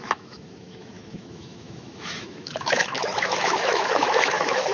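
Two light knocks at the start, then a hand sloshing and scrubbing in a basin of muddy water. The splashing grows louder from about three seconds in.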